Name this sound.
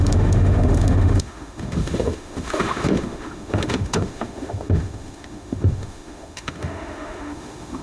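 boat deck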